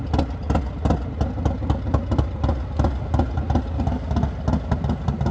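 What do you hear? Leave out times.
Stage 2 Harley-Davidson Milwaukee-Eight 117 V-twin engine on a Low Rider S being started.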